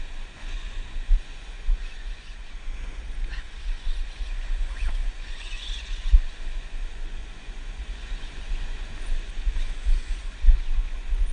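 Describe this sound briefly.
Wind buffeting the camera microphone with a steady low rumble, over surf breaking and washing against lava rocks.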